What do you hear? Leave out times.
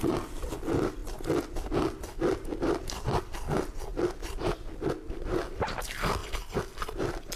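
Refrozen ice chunks dusted with matcha powder being bitten and chewed close to a clip-on microphone.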